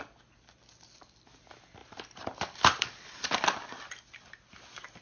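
Toy box being opened by hand: packaging rustles, crinkles and tears with scattered sharp clicks. It is busiest in the middle, with one loud snap about two and a half seconds in.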